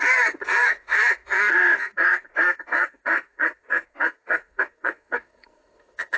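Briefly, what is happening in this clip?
Duck call blown to sound like a hen mallard: a rapid chatter.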